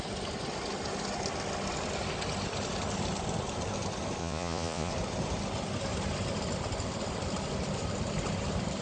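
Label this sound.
boat engine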